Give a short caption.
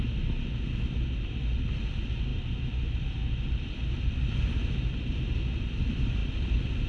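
Steady rush of airflow over the onboard camera of an FPV model airplane in flight, an even noisy rumble with no clear motor tone.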